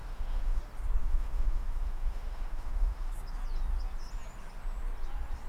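Outdoor park ambience: a low, uneven rumble with faint, scattered high bird chirps.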